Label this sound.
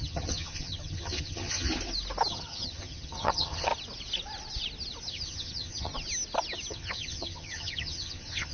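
chicken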